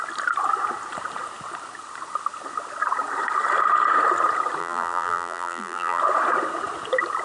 Shetland Islands, UK, Boddam, Dunrossness - Under the water, just off the rocky shoreline around Boddam, Dunrossness
This is the sound under the water near a field full of grazing sheep, in Shetland. The recording was made with one of Jez Riley French's hydrophones plugged into a FOSTEX FR-2LE. You can hear the activity of the tide, and some of the scraping noises as the same tide pushes the hydrophone against the rocks. I don't know if the nearby sheep are grown for wool or for meat, but their proximity to the sea was interesting to me, as on mainland Britain I have rarely seen sheep so near to the ocean.
1 August 2013